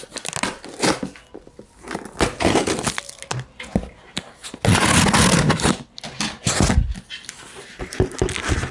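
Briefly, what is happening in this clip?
Cardboard shipping box being handled and torn open: scattered knocks, scrapes and rustles.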